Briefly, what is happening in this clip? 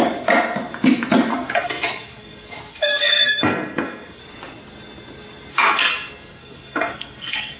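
Metal engine parts of a 5.9 Cummins common-rail diesel knocking and clinking during teardown while a piston and connecting rod are worked out of the block.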